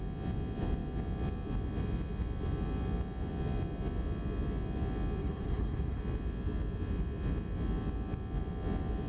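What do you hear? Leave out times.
Airbus A319 cabin noise during the climb after takeoff: a steady low rumble of engine and airflow, with a few steady whining tones over it.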